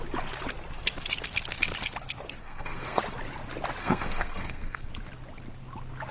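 Shallow creek water trickling over rocks as two dogs wade through it, their legs splashing in the water, with a quick flurry of splashes about a second in.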